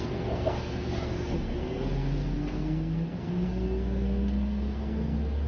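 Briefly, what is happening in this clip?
Orion VII CNG bus's John Deere engine and Voith automatic transmission, heard from inside the cabin.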